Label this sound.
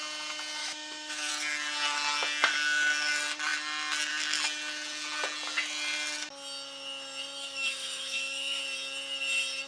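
woodworking machine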